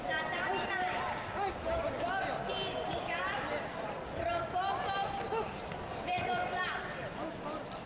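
Several people shouting and calling out, high and strained, in bursts that come and go, echoing in a large sports hall.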